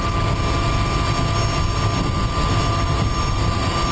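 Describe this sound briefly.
De Havilland Turbo Otter's turboprop engine running at low power while the plane taxis, heard from inside the cockpit. A steady turbine whine sits over the low drone of the propeller.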